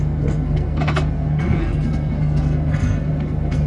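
A steady low hum runs throughout. Over it come a few soft clicks and rustles as a packed suitcase is handled and pressed on.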